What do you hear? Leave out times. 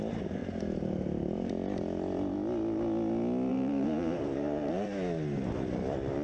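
Honda motocross bike engine revving hard and easing off again and again as it is ridden around a dirt track, its pitch climbing and dropping many times with gear changes, jumps and corners.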